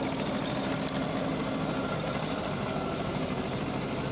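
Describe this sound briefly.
Eicher 364 tractor's two-cylinder air-cooled diesel engine running steadily under load, pulling a rotavator that is tilling the soil.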